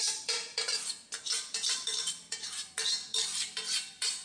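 Aluminium saucepan being scraped out, a quick run of sharp scraping and knocking strokes, about three a second, each leaving a short metallic ring, as boiled chillies and garlic are emptied from it.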